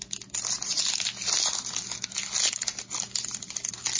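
Foil wrapper of a baseball card pack crinkling and tearing as it is pulled open at its crimped seam by hand. The crinkling starts about half a second in and runs as a dense, uneven crackle.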